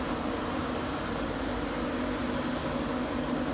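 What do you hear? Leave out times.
LNER Class 91 electric locomotive standing at the platform, its cooling fans and equipment giving a steady hum with a constant low tone.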